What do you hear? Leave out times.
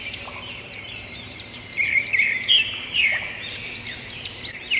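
Birds chirping in quick bursts of chatter, four louder bouts with quieter chirping between.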